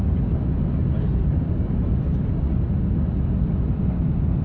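Steady low rumble inside the cab of a Scania R620 truck cruising on a motorway: its V8 diesel engine running under way, mixed with tyre and wind noise.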